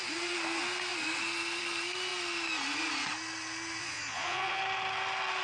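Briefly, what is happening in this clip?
Small electric motors of a Huina remote-control excavator whining as it digs, the pitch dipping several times under load and recovering, with a few light ticks.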